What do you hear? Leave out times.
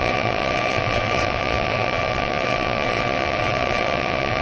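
FDM 3D printer running mid-print: the steady whir of its cooling fans with a constant high-pitched whine layered over it.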